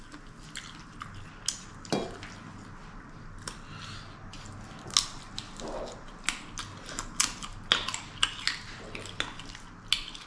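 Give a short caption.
Close-up eating sounds: irregular wet clicks and smacks of chewing and of food being handled at the plate.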